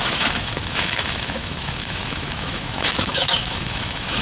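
Wood campfire crackling under a wire grill grate with a beef steak sizzling on it: a steady hiss with scattered sharp pops, and a louder burst of crackles about three seconds in.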